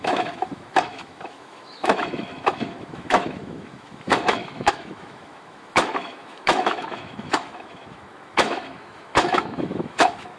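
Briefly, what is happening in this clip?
Wooden dummy (mook jong) being struck in Wing Chun practice: sharp wooden clacks of arms hitting its wooden arms and leg, in quick irregular flurries of knocks with short pauses between.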